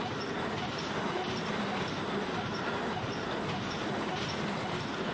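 Container wagons of a long freight train rolling past at speed: a steady noise of steel wheels running on the rails.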